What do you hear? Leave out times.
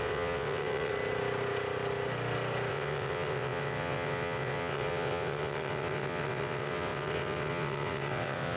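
Briggs & Stratton model NP single-cylinder engine on a Farmaster 600 W generator, just started and running steadily.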